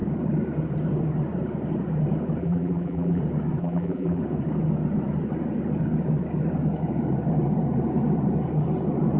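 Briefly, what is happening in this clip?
Steady drone of a jet airliner at cruise heard inside the cabin by a window seat next to the engine: an even rush of engine and airflow noise with a low hum beneath, unchanging throughout.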